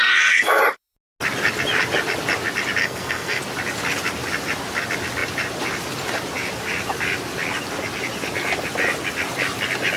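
A few loud, harsh bird calls, cut off after about a second and a half. After a short break, a flock of birds calls all at once in a dense, continuous chatter of many short calls.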